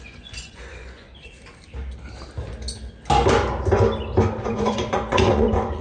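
Pliers clicking and scraping against a brass float valve as it is tightened onto a pipe inside a stainless steel water tank. Faint clicks at first; from about three seconds in, a louder, denser metallic clatter and grinding.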